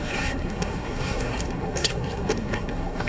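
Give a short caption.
A boba straw punched through the sealed plastic film lid of a milk tea cup.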